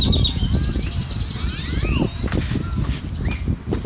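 Birds chirping, with short trilled and gliding calls, over a loud low rumble of wind on the microphone.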